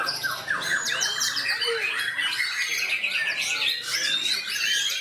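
White-rumped shama singing without a break: a fast, dense run of varied whistles, sweeping notes and rapid repeated trills.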